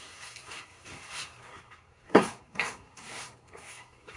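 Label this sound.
hand plane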